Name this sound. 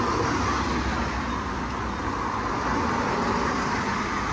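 road traffic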